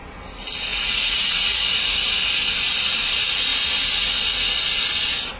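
Steady hiss of a long draw of about five seconds on a Joyetech Cubis sub-ohm vape tank, from air drawn through its airflow over the firing coil; it stops abruptly as the draw ends.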